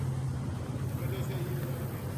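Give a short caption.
Steady low hum of an idling vehicle engine.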